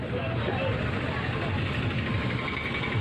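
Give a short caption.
Busy market street ambience: a steady rumble of street and vehicle noise with scattered voices of passers-by.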